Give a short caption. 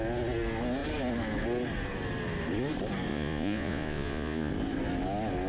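2023 KTM 300 XC fuel-injected two-stroke single being ridden hard, its pitch rising and dropping again and again as the throttle is opened and shut through corners and straights. A steady rush of wind and road noise lies under it.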